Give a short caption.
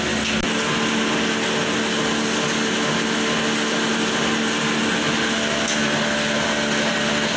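Belt-driven Chinese atta chakki flour mill running steadily with a high whirring hum, driven by flat belt and line shaft from an old diesel engine that is heard in the mix.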